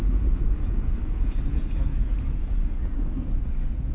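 Car driving along a city street: a steady low rumble of road and wind noise, with indistinct voices underneath.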